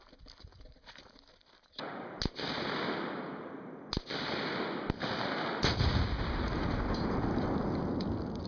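Three sharp rifle shots at about two-second intervals, then a heavy explosion with a deep boom about five and a half seconds in as 2 lb of Tannerite packed in a CRT computer monitor detonates. The boom rumbles away slowly over a steady rushing noise.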